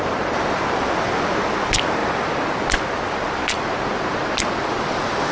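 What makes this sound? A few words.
footsteps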